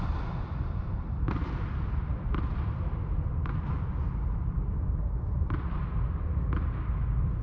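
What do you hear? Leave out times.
Tennis rally.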